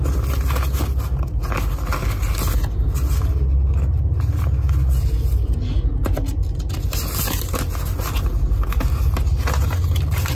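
Paper banknotes rustling and crinkling as they are handled and counted by hand, over a steady low hum.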